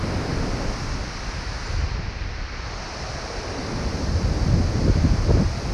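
Wind buffeting the microphone of an action camera held by a jumper swinging on a bungee cord, a rushing noise with low, fluttering gusts. The gusts ease off a couple of seconds in and grow stronger again near the end.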